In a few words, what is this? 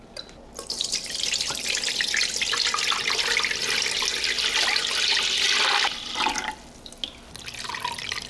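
pouring liquid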